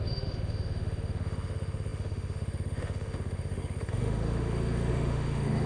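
Honda Activa 125 scooter's single-cylinder four-stroke engine running while riding, with a fast, even low pulsing. About four seconds in, the sound becomes steadier and slightly louder.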